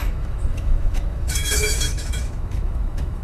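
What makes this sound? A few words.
shrine bell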